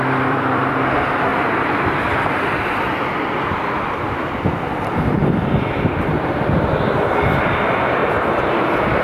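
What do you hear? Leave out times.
Lufthansa Airbus A321 jet engines on final approach with gear down: a steady, loud rush of engine noise.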